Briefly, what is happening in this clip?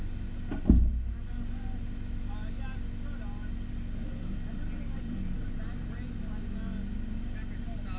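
Car engine idling steadily at close range.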